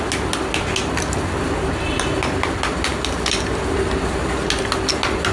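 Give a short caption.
Small hammer tapping a slab of black roasted multani mitti (fuller's earth clay) to chip off its layers.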